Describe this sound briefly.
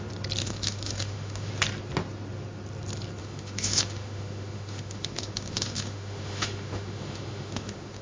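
Foil wrappers being torn and peeled off Laughing Cow soft cheese wedges: faint, irregular crinkling and tearing throughout, over a steady low hum.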